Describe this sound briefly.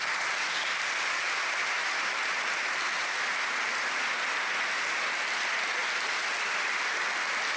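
Audience applauding.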